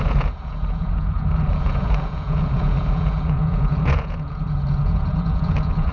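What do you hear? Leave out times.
Wind buffeting an action camera's microphone on a fast road-bike descent: a loud, steady low rush.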